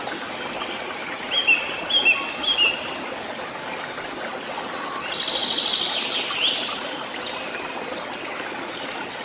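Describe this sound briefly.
Small birds chirping in short clusters several times, over a steady hiss that sounds like running water.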